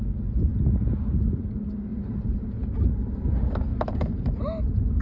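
Steady low road rumble inside a moving car's cabin, with a few light knocks about four seconds in. Near the end comes a young child's short high-pitched voice, two brief rising-and-falling sounds.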